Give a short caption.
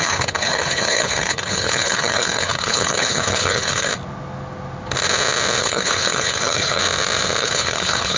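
Flux-cored wire-feed welding arc on 16-gauge stainless steel with .035 flux-core wire, crackling steadily during a downhill fill pass.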